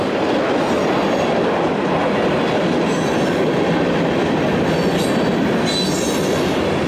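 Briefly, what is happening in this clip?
Freight cars of a passing mixed freight train rolling by at speed, a steady noise of steel wheels running on the rails.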